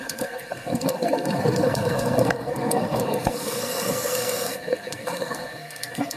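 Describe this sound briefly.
Underwater sound of a scuba diver breathing through a regulator.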